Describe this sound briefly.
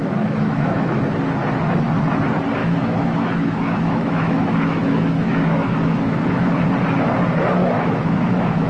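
The twin Pratt & Whitney R-2800 radial piston engines of a P-61 Black Widow droning steadily in level cruising flight on autopilot, a low, even hum.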